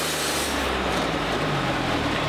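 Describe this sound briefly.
Wood-Mizer LT40 Wide hydraulic portable sawmill running at full throttle with a bright hiss.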